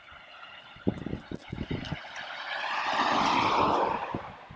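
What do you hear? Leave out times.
A small car passing along the road.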